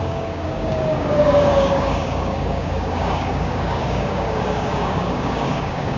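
Semi-truck running down a freeway, heard from inside the cab: a steady engine drone and road rumble, with the engine note slowly dropping and a brief louder swell about a second in.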